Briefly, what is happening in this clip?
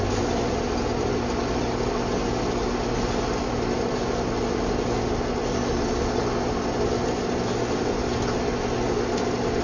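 Water heating in a kettle for hand-drip coffee: a steady hiss with a low hum, not yet at the boil.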